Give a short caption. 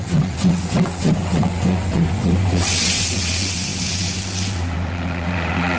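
Level crossing alarm ringing with a steady pulsing as the C58 steam locomotive approaches, the pulses growing louder as it nears.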